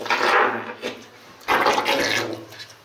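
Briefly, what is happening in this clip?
A towel rubbing over a small wet poodle's fur in several bursts as the dog is dried.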